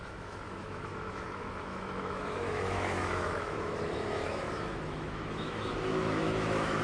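Motor vehicles passing close by on a street, their engines growing louder to a peak about three seconds in and again near the end.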